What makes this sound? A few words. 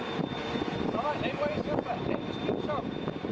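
boat engine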